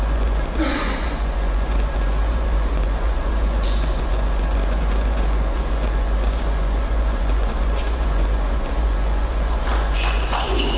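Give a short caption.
Steady low hum, the loudest sound.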